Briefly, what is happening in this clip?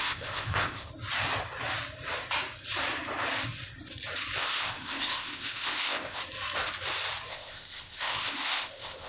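Hands digging into and crumbling clumps of dry, gravelly dirt, making a continual irregular gritty crunching and rustling as the soil and small stones break up and fall.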